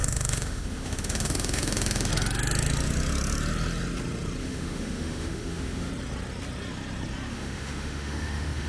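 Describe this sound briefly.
Road traffic: vehicle engines running steadily.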